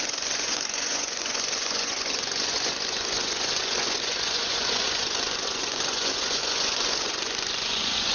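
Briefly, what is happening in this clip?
Cub Cadet wheeled string trimmer's Kohler four-stroke petrol engine running steadily at working speed while the machine cuts tall grass, with a rattly mechanical clatter.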